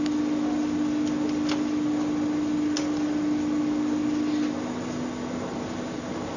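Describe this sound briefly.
Steady electrical machine hum from a large washing machine's control cabinet with its drive inverter running, one strong steady tone in it.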